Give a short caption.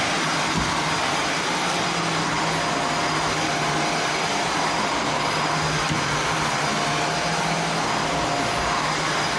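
Shark upright vacuum cleaner running steadily as it is pushed over carpet, its motor giving a constant whine.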